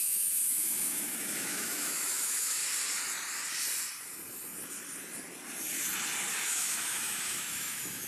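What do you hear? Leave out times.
Model jet turbine whining at taxi power, its pitch rising and falling with the throttle.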